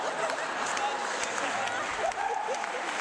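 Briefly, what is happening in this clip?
Audience applause, many hands clapping steadily, with laughter and voices mixed in.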